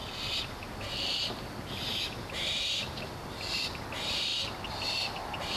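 Barn owl nestlings giving their hissing begging calls, a string of rasping hisses a little more than one a second, some overlapping, as they beg to be fed.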